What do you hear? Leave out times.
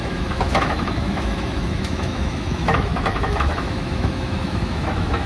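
Scorpion automated side-loader garbage truck running, its diesel engine revving up and down as the hydraulic arm works.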